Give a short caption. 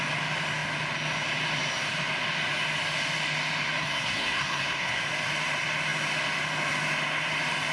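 Airbus A320's twin jet engines running steadily at taxi power as the airliner taxis close by: an unchanging whine of several held tones over a rushing noise.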